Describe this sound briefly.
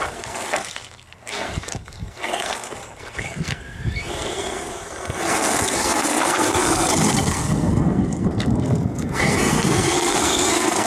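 HiMOTO RC monster truck with a brushless electric motor driving on loose gravel: the motor whine rises and falls with the throttle over the crunch and spray of gravel under the tyres, swelling in waves as it accelerates and spins.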